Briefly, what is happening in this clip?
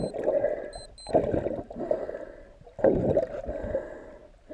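Muffled underwater water noise heard through a camera housing as a freediver rises toward the surface: scattered knocks.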